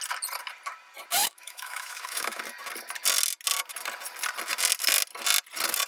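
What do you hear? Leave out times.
Fast-forwarded sound of roof truss framing on a wooden shed.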